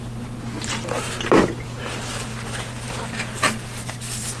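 Alcohol-dampened cloth rag being handled and rubbed against a model plane's control surface, with soft rustling. One sharp knock about one and a half seconds in is the loudest sound, and a lighter tap comes about two seconds later. A steady low hum runs underneath.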